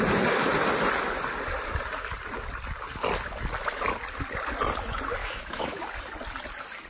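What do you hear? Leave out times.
Dogs splashing as they jump into and wade through a shallow stream after a stick, in several loud bursts of splashing, with flowing stream water in between.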